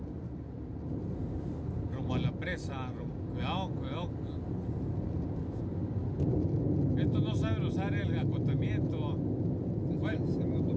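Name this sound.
car interior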